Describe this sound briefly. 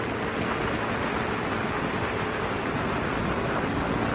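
Freshly rebuilt Yamaha WR450F single-cylinder four-stroke dirt bike engine running under way, its pitch rising and falling as the throttle opens and closes.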